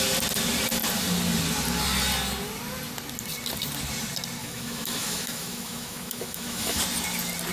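A steady low background hum, with rustling and a few sharp light clicks as a circuit board and a jumper wire are handled.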